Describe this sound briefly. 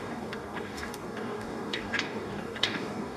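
Oil fill plug being screwed back into the gearbox casing, giving a few sharp metal clicks and clinks.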